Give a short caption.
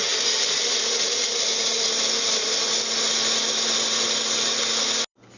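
Personal blender running, blending milk, ice and mango into a milkshake.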